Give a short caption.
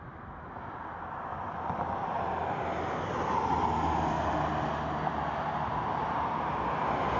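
Embraer E190 jet airliner's two GE CF34-10E turbofans at takeoff power.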